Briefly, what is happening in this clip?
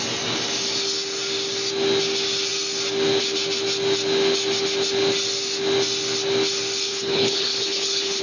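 Belt grinder running with a bog oak handle blank being ground against the abrasive belt.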